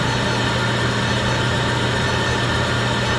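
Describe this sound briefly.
A small electric machine running with a steady, even hum and whir.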